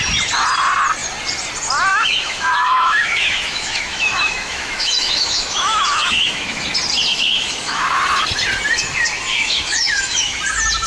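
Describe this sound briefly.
A chorus of several forest birds calling and singing over one another.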